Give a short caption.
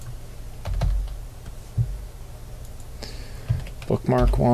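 Typing on a computer keyboard: irregular, spaced key clicks.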